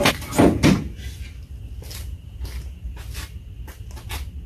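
A hatch lid being set into its frame in an aluminum boat deck, knocking three or four times in the first second, then faint scattered clicks.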